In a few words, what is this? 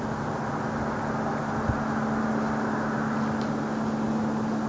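engine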